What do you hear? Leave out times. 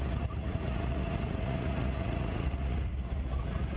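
Sodi RT8 rental kart's single-cylinder four-stroke engine heard from onboard, running hard at racing speed, with a few brief dips in level as the throttle comes off for corners.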